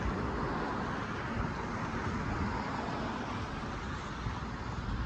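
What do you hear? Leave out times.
Road traffic: cars driving past over the crossing, with wind rumbling on the microphone.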